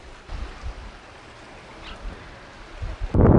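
Soft, steady wash of sea and wind. Near the end it switches abruptly to loud wind buffeting the microphone.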